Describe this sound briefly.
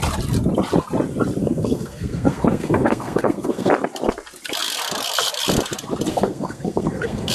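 Irregular knocking, clicking and rattling from hands working gear on a wooden boat.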